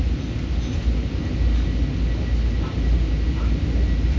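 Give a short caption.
Steady low rumble of a moving Long Island Rail Road electric train, heard from inside the passenger car as its wheels run over the track.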